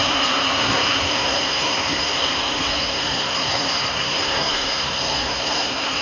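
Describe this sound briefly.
Quadcopter's electric motors and propellers whining steadily, the pitch wavering slightly up and down.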